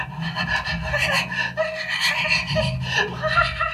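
A man's improvised vocalizing, breathed and voiced close into a microphone cupped in his hands, in short broken fragments.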